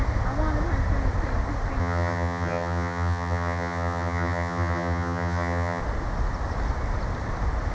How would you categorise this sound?
Soundscapes > Nature